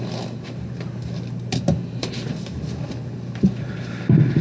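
Paper being handled on a desk: faint rustles and a few light clicks, with a louder soft knock near the end.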